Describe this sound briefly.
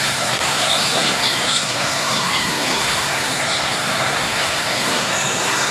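Steady outdoor background noise with faint, scattered bird chirps and a few small sharp ticks.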